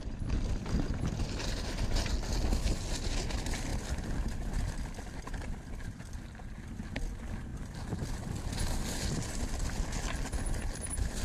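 Mountain bike ridden over a rough trail, tyres and frame rattling and clattering over a strong low rumble. It starts suddenly, and the hiss in the upper range thins near the end.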